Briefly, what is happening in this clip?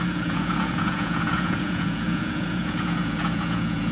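JCB 3DX backhoe loader's diesel engine running steadily as the backhoe digs, with a handful of short knocks from the bucket striking broken concrete.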